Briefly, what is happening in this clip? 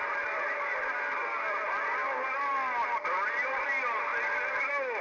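A distant station's voice received over a Galaxy radio's speaker, squeezed into a narrow band and warbling so that the words are hard to make out, typical of a weak long-distance skip contact.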